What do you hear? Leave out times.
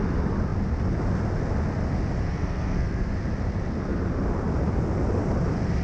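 Airflow from hang glider flight rushing over a wing-mounted camera's microphone: a loud, steady wind rumble heaviest in the low end.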